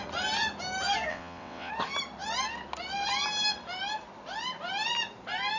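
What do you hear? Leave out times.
Juvenile Australian magpies screaming for food.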